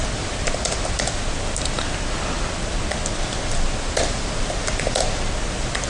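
Computer keyboard typing: irregular keystroke clicks, a few in quick succession and then short pauses.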